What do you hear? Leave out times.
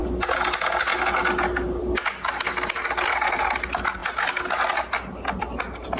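Plastic toy cars clicking and clattering against each other as they are handled and picked out of a box, in many sharp irregular taps.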